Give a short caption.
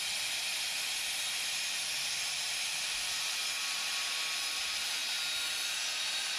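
Corded angle grinder with a thin cutoff wheel cutting through a metal plate: a steady high whine with a gritty cutting noise.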